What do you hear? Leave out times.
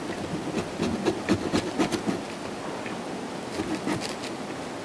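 Close-up chewing of a salami pizza slice: several runs of small quick clicks from the mouth, with pauses between them.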